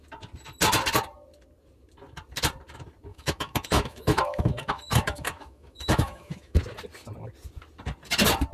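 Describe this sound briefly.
Scattered clicks, knocks and light rattles of tools and hardware being handled while steel X-legs are fastened to an upside-down wooden tabletop, with a few louder, sharper knocks.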